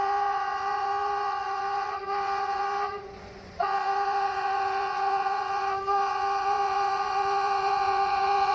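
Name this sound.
locomotive horn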